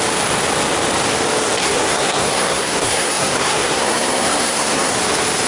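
Surface grinder wheel lightly grinding the steel top of a magnetic chuck: a steady hiss with a few faint ticks. This is a very light finishing pass on a freshly dressed wheel, just touching down to its first sparks.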